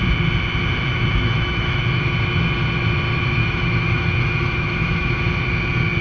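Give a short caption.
Helicopter in flight: a steady engine and rotor noise with a high whine held at one pitch throughout.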